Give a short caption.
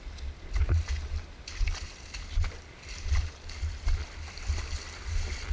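Footsteps wading through a shallow, rocky stream.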